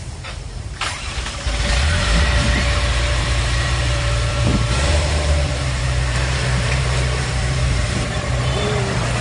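Heavy diesel engine of an earthmoving machine coming up to a loud, steady run about one and a half seconds in, its low note shifting slightly partway through.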